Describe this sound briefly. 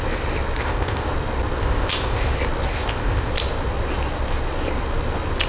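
Close-miked chewing and lip-smacking as a chicken drumstick is bitten and eaten by hand.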